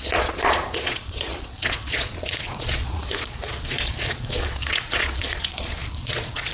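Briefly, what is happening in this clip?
Thick gram-flour (besan) batter with chopped tomatoes and onions being mixed by hand in a wooden bowl: faint, irregular wet squishes and clicks over a low steady hum.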